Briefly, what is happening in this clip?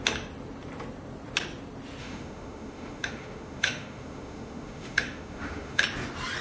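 Irregular sharp metallic clicks and taps, about a dozen, from hands working the parts at the top of a Bridgeport milling machine's head, over a steady low hum.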